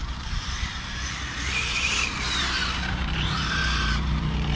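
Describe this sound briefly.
Electric 1/8-scale on-road RC racing cars (Serpent SRX8 GTe) lapping the circuit, their motors whining up and down in pitch as they accelerate and brake through the corners.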